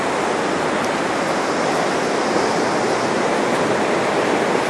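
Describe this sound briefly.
Pacific surf washing steadily onto a sandy beach: an even, unbroken rush of noise.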